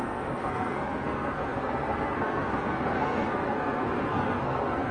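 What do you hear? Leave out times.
Steady road and wind noise inside the cab of a 2003 Chevrolet Silverado converted to a Baldor AC induction motor, cruising at about 65 mph on the highway.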